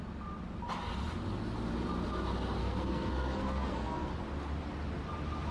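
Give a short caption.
Urban road traffic.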